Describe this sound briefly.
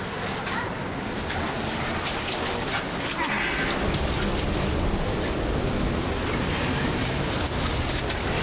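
Ocean surf breaking and washing into a sea cave: a steady, loud rush of water with a deep rumble.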